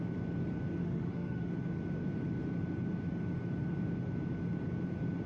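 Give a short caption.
Steady cabin noise of a Boeing 737-800 in flight, heard from a window seat over the wing: the rush of airflow and the hum of its CFM56-7B turbofan engines, a low drone with a faint steady whistle above it, unchanging throughout.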